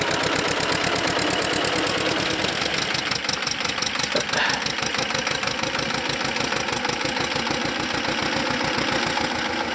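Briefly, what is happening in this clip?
Two-cylinder air-cooled diesel of a Vladimirets T-25 tractor running steadily as it pulls a loaded trailer, with a fast even throb of firing pulses.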